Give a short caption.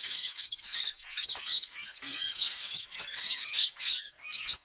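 Sunbird calls played as a bird-lure recording.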